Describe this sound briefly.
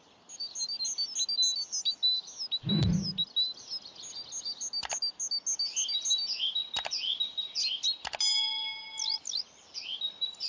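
Several songbirds singing, a dense chorus of quick high chirps and trills.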